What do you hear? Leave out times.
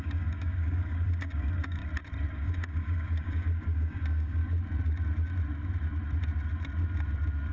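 Golf cart driving along a paved road, heard from a camera mounted on the cart: a loud, steady low rumble of wind and road noise.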